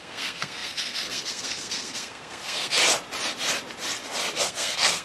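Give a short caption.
Slabs of pork fat coated in coarse salt and spices being rubbed and handled.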